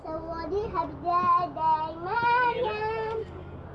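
A high, child-like voice singing a short tune of several held, wavering notes, which stops about three and a half seconds in.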